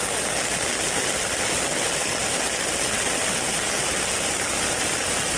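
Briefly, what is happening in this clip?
Heavy rain falling steadily on dense foliage, a constant even hiss.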